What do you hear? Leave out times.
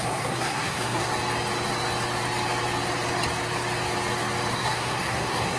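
Cylinder hone running, its honing head turning inside a hydraulic cylinder barrel to cut the crosshatch into the bore. It makes a steady machine hum with several constant tones.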